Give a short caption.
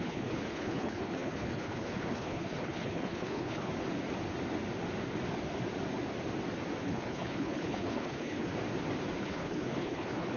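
Water of a small rocky stream rushing down a cascade over boulders: a steady, unbroken rush.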